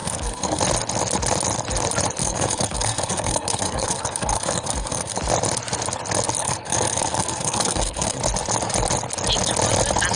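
Bicycle rolling over cobblestone paving, its frame and the camera mount rattling in a continuous irregular patter of small knocks.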